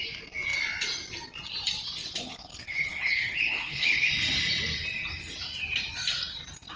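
Birds chirping outdoors in short wavering calls, a cluster near the start and a longer run about two and a half to three and a half seconds in, over a steady low background rumble with a few faint taps.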